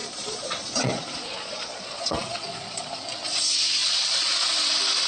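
Ground masala paste frying in hot oil with chopped onion in an aluminium kadai, sizzling, with two sharp knocks. A little past halfway the sizzle turns suddenly much louder and hissier and holds steady.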